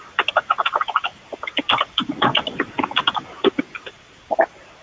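Typing on a computer keyboard: an uneven run of key clicks for about four seconds, then a single click near the end.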